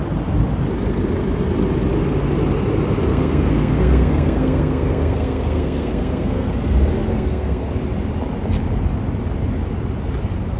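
A car engine running at low speed with a steady low rumble, its pitch drifting slowly.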